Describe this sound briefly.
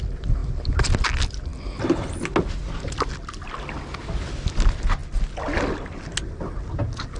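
Wind rumbling on the microphone and water moving against a small boat's hull, with irregular knocks and rustles as hands handle a fishing lure, line and a small fish.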